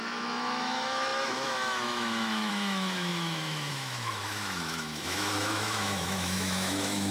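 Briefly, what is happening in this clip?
Peugeot 106 rally car's four-cylinder engine revving hard through a tight cone slalom, its pitch climbing and falling again and again as it accelerates between gates and lifts off.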